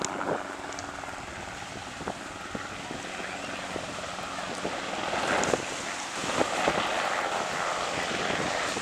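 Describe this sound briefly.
Black Hawk-type military helicopter flying past, its steady rotor and engine hum carrying a few held tones. Gusts of wind on the microphone break over it now and then.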